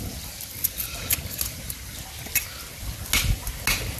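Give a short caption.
Meat cleaver chopping on a flat stone.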